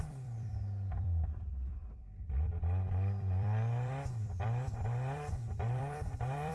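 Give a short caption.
Mitsubishi Lancer Evolution X's turbocharged 2.0-litre four-cylinder, tuned to about 500 hp, heard from inside the car. It revs up and down repeatedly in first gear as the throttle is worked on and off.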